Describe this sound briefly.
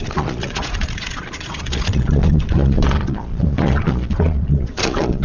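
Wind buffeting the microphone and water moving against a small boat, with many short knocks and splashes as a calico bass is reeled in and lifted aboard.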